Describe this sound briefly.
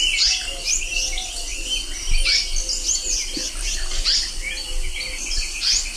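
A chorus of many small birds chirping and twittering over one another without pause, with fainter lower notes repeating underneath.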